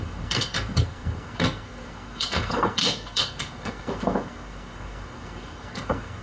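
A boxer dog shifting about on a wood floor, making a run of irregular sharp clicks and taps, the loudest about two and a half seconds in, then quieter for the last two seconds.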